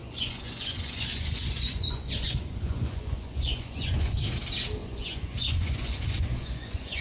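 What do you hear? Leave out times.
Small birds chirping in short, high notes scattered throughout.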